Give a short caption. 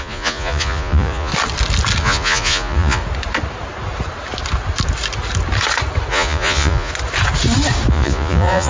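Light rustling and tapping as a cut-to-fit window covering is handled and pressed into an SUV's rear door window frame, with scattered short clicks over a steady low rumble.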